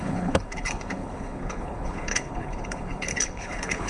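Light metallic clicks and clinks as an Allen key and the small internal clamps are handled against a Troy Alpha rail handguard while the clamps are fitted inside it. One sharper click comes about half a second in, then scattered lighter ticks.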